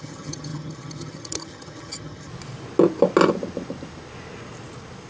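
Small metal clicks and taps of a screwdriver and jets against a carburetor body as the main and pilot jets are unscrewed and swapped, with a short cluster of louder sharp knocks about two and a half seconds in.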